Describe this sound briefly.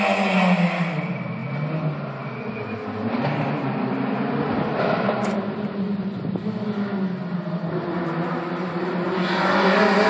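A competition car's engine being driven hard around a tight timed course, revving up and dropping back again and again through quick gear changes.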